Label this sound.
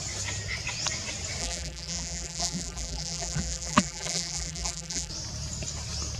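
insects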